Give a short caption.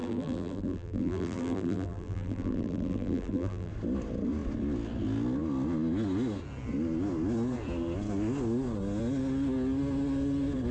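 Dirt bike engine heard from on the bike as it is ridden, revving up and down continually with the throttle.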